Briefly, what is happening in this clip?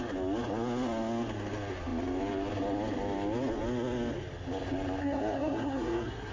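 KTM 300XC two-stroke single-cylinder dirt bike engine being ridden hard, its pitch rising and falling again and again as the throttle is worked through the gears.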